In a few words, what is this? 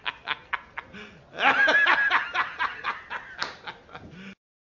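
laughter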